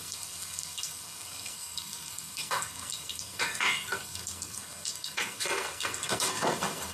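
Paneer cubes deep-frying in hot oil with a steady sizzle, while a steel slotted spoon scrapes and clinks against the pan as they are stirred and lifted.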